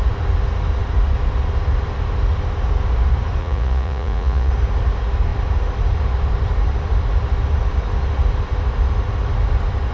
Pontop Pike transmitting station, County Durham, UK - Pontop Pike transmitting station
Recording facing Pontop Pike transmitting station. Sound of generator in station, birds and cars on road in distance. Recorded on Sony PCM-M10.
Stanley, UK, 24 August 2016, 20:00